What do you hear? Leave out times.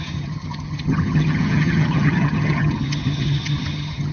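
Scuba diver breathing through a regulator underwater: a short hiss on each inhale.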